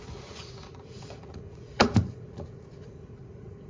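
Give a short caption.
Books and notebooks being handled on a desk: soft paper rustles and small taps.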